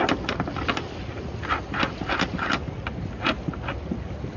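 Rusty anchor chain clanking over a boat's electric anchor windlass during a short test run: a string of irregular sharp metallic clinks and knocks that stops about three and a half seconds in.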